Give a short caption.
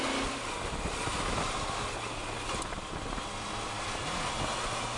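Inline-four sport motorcycle riding at speed, recorded on board: a steady rush of wind and road noise, with the engine note faintly rising and falling as the rider works the throttle through the bends.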